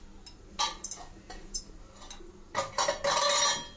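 Metal kitchen utensils clinking: a few light clicks, then a louder clatter about two and a half seconds in.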